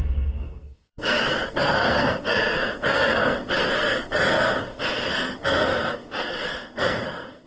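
A woman panting hard from intense exercise: quick, heavy breaths in and out, about one every half second. The panting starts about a second in and stops just before the end.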